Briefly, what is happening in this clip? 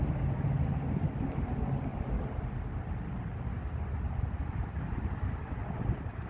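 Road traffic with wind on the microphone.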